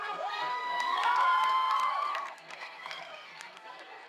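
Crowd cheering, with many high voices whooping at once; it swells to a peak about a second in and dies down before the end.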